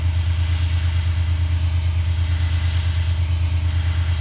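Gravity-feed airbrush spraying black paint with a steady hiss, over the loud, steady hum of an air compressor with a fast, even pulse.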